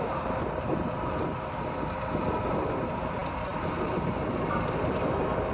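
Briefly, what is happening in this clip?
Ropa Tiger 6 sugar beet harvester working in the field.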